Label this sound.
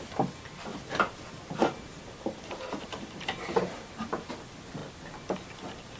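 drive belt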